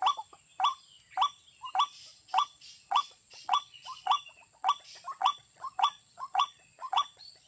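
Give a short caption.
A rail calling.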